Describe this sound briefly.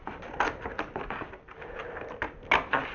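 Scissors snipping through drawing paper.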